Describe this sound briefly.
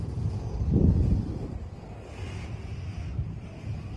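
Double-stack intermodal well cars of a freight train rolling past on the rails, a steady low rumble of wheels and cars.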